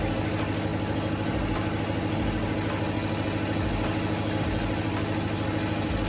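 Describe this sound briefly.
Engine of a borewell drilling rig running steadily: an even hum with a regular low pulse beneath it.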